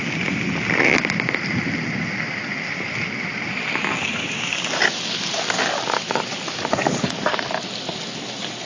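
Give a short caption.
Heavy rain falling steadily during a thunderstorm.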